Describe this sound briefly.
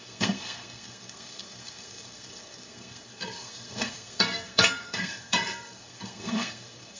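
Metal spatula scraping and knocking against a cast iron skillet in irregular bursts as the cheesesteak filling is scooped out, over a faint steady sizzle of the hot pan juices.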